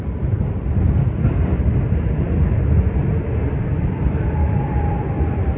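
Madrid Metro series 7000 train running through a tunnel, heard from inside the car: a steady low rumble of wheels and motors, with a faint whine that falls slightly in pitch past the middle.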